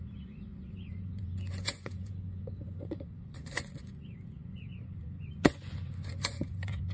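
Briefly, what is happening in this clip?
Blank airsoft shower shells going off in a homemade M3 anti-tank gun lookalike.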